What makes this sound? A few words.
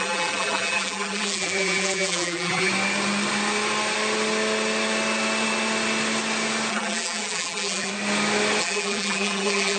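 juicer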